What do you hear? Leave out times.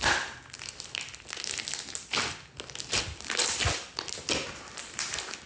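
Clear slime being stretched, folded and pressed by hand, giving irregular sticky squelches and crackling pops of trapped air.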